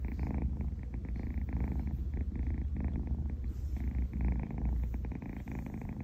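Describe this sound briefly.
Egyptian Mau kitten purring steadily while being petted, a continuous low, fine-grained rumble.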